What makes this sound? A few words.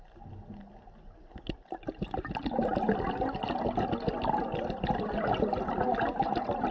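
scuba bubbles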